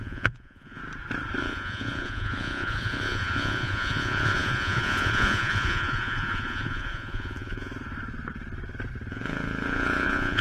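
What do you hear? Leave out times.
Dirt bike engine running under way on a trail ride, steady and continuous.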